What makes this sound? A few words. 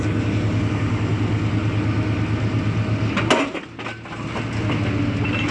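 engine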